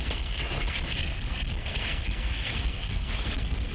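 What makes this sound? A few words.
diesel locomotive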